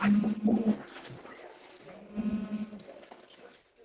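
Sheep bleating twice, with a wavering pitched call near the start and a second shorter one about two seconds later.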